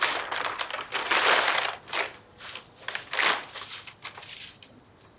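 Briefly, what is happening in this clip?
A bag crinkling and rustling as a dress is taken out and unfolded.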